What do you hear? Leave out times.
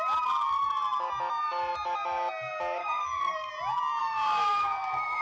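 Several emergency-vehicle sirens wailing at once, their slow rising and falling sweeps overlapping.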